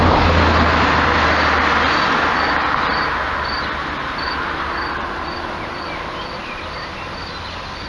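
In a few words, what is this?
insect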